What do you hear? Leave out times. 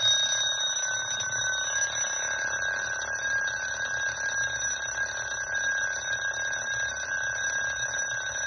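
Vintage SWIZA alarm clock: scattered small clicks as it is handled.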